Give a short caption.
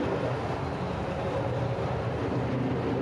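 Vaporetto's diesel engine running steadily underway, a constant hum over the wash of water along the hull.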